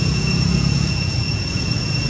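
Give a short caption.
Steady outdoor ambience: a low rumble with a continuous high-pitched insect drone over it.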